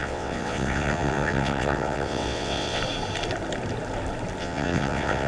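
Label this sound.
scuba regulator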